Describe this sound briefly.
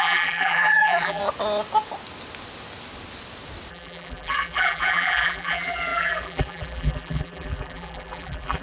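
Roosters crowing.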